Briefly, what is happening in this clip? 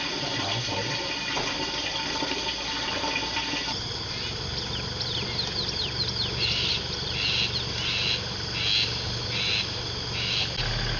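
Outdoor ambience that changes abruptly several times.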